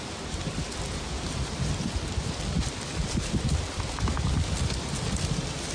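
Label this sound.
sheep hooves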